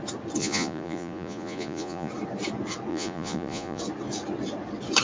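Baseball cards being flipped through and slid against each other in the hands: a faint run of quick flicks and rustles, with a longer, louder slide about five seconds in.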